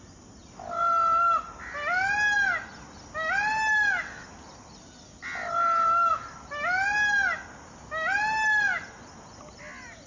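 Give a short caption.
Indian peafowl (peacock) giving its loud, wailing calls, each note rising and falling in pitch, in four bursts of about three calls; the last two bursts open with a flatter note.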